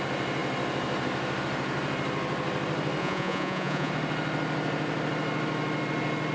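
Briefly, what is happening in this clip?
Marine diesel engines and generator sets running steadily in a boat's engine room: a loud, constant drone with steady hum tones.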